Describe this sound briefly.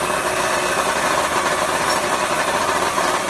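A 14-inch (355 mm) abrasive cutoff wheel on a chop saw grinding through a solid round metal bar, a steady loud cutting noise over the saw's running motor.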